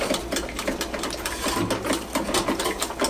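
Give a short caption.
Toaster oven's dial timer ticking rapidly and evenly as it counts down. A few louder knocks come as slices of toast are turned over on the wire rack.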